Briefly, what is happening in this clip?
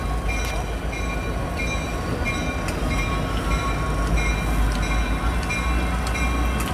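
Several EMD SD60 diesel locomotives with 16-cylinder 710 engines pass close by.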